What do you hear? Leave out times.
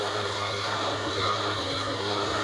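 Tractor-powered forage mill grinding dry corn stover, running steadily over the tractor engine's hum.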